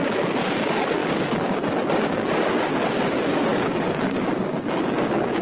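Steady wind rushing over rippling shallow lagoon water, a continuous even noise with no tones or distinct splashes.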